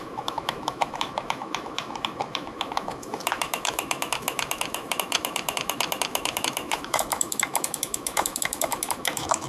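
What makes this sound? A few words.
mouse button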